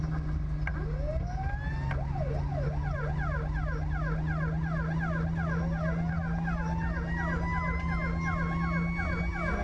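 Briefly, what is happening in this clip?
Emergency vehicle siren sounding while the vehicle drives.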